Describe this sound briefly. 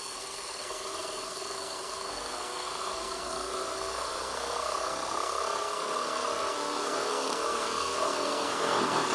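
Copper Hero's engine (aeolipile) spinning on compressed air.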